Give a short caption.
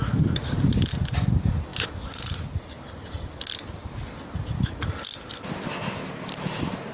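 A helicoil tap being turned by hand with a T-handle into a drilled-out 3/8-16 intake bolt hole in a small-block Chevy 327 cylinder head, cutting new threads for a thread insert.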